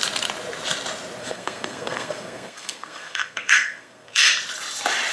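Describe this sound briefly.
Rustling fabric and small clicks as a black fabric waist bag is handled and put on.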